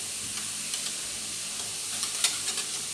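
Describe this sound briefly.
Wire whisk stirring a stainless steel pot of bicarbonate of soda solution that fizzes with a steady hiss as citric acid is sprinkled in: the acid reacting with the soda and foaming. Sharp clicks against the pot.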